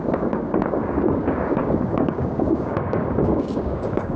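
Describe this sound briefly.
Fireworks display.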